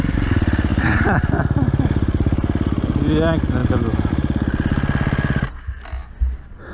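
Enduro motorcycle engine chugging at low revs with a fast, even beat, then cutting out about five and a half seconds in: the engine stalls or is switched off as the bike comes to a stop.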